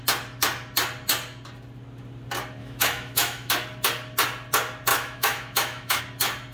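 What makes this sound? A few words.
hammer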